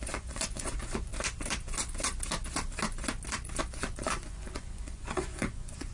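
Tarot deck being shuffled by hand: a quick, irregular run of card clicks and flicks, several a second, thinning out a little before the end.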